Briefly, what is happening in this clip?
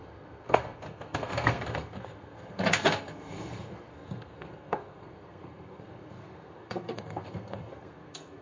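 Plastic knocks and clicks of an HP LaserJet M1005 MFP's scanner unit and housing being handled and pressed into place on the printer body.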